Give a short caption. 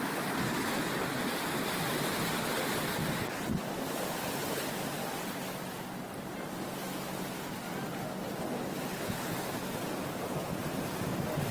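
Wind buffeting the microphone and sea water rushing along the hull of a Hinckley SW-48 sailing yacht under way in choppy water.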